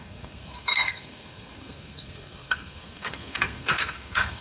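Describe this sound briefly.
La Pavoni Professional lever espresso machine pulling a shot.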